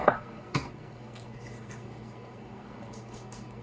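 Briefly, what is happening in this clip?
Close-up eating sounds of chili cheese fries.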